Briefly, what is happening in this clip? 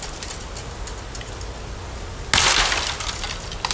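Hatchet (Fiskars Norden N10) chopping into the trunk of a thin standing dead tree.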